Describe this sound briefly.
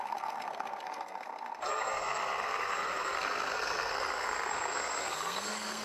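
Small brushless electric motors on a Magnus-effect RC plane running loudly: the geared motor driving the spinning bucket rotors.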